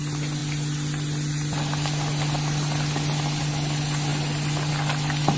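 A pot of papaya tamarind curry simmering on a gas stove, giving a steady hiss over a low steady hum, with faint scrapes of a wooden spatula stirring it. The hiss grows slightly brighter about two seconds in.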